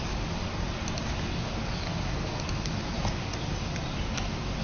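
Scattered clicks from a computer mouse and keyboard, some in quick pairs, as a length value is entered in drawing software, over a steady background hiss.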